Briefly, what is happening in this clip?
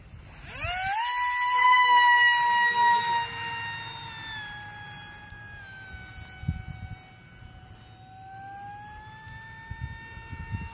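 Electric motor of a radio-controlled Hadron jet on a 4S battery.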